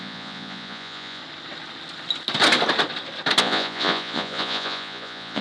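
Wet earth, stones and brush pouring from a loader's bucket into a steel dump-truck bed. A loud rush of falling dirt with clattering knocks from stones and debris starts about halfway through and tails off into a few scattered thuds near the end.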